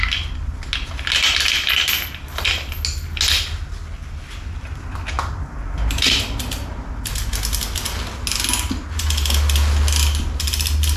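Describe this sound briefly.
Handling sounds from unwrapping and hoisting a motorcycle engine.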